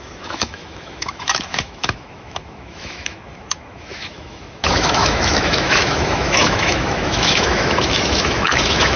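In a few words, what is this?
red deer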